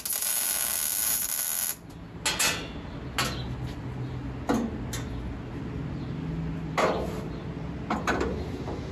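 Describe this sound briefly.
MIG welder laying four short welds on steel framing, each a steady hiss that starts and stops sharply.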